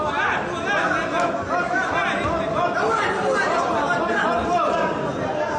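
Several voices calling out and chattering over one another throughout, with no single clear speaker, typical of spectators and cornermen shouting during a ground exchange.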